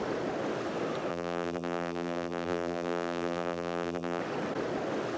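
Steady rush of a shallow, stony river flowing past.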